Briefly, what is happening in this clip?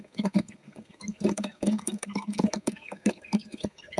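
Computer keyboard being typed on: quick, irregular runs of keystrokes with two brief pauses, faint.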